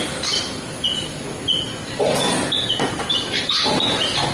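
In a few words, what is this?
bird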